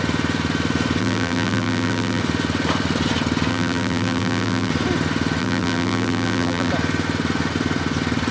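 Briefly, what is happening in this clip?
Coconut shell peeling machine running steadily under load, an even mechanical drone with a rapid flutter from its drive, and a few faint clicks as shell is stripped.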